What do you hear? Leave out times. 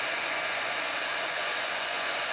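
Handheld electric heat gun running steadily, its fan blowing a constant rush of hot air to shrink heat-shrink tubing onto a tie-down hook.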